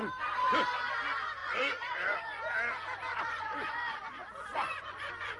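A group of children laughing together: several high voices overlapping in continuous jeering laughter.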